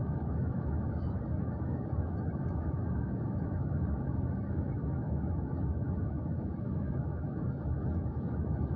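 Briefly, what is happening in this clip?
Steady road and engine noise from inside a moving car, an even, unbroken sound that holds the same level throughout.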